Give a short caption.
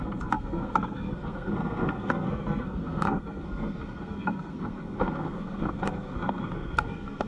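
Heritage train running along the line: a steady low rumble with scattered sharp clicks.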